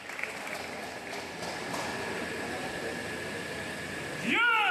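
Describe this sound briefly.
Crowd noise and scattered clapping in a large hall.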